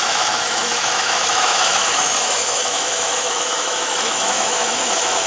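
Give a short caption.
Homemade cut-off machine (speed cutter), an electric motor belt-driving an abrasive cut-off disc, running and grinding through a metal rod with a loud, steady, hissing grind.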